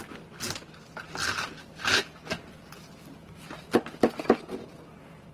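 Kitchen knife crunching through a whole pineapple's tough rind and fibrous flesh in several cutting strokes, then three quick knocks on the plastic cutting board about four seconds in.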